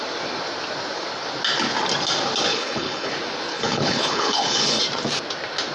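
A metal spoon stirring mutton and ginger-garlic paste in a large aluminium pot: a few sharp clinks of the spoon against the pot about one and a half seconds in, then a couple of seconds of wet scraping and knocking as the meat is turned, over a steady low hiss.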